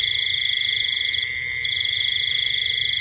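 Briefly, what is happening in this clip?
Steady, high-pitched insect drone in two pitches.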